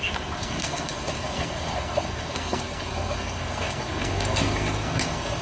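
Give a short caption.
Wood campfire crackling.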